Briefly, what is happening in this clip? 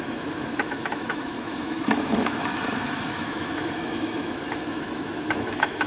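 Black & Decker drip coffee maker brewing a white-vinegar cleaning cycle: a steady gurgling hiss as it heats and pushes the water through.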